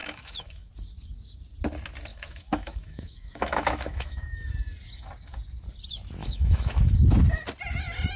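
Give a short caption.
Lumps of coal clicking and knocking as they are picked from gravelly ground and dropped into a metal bucket, with small birds chirping.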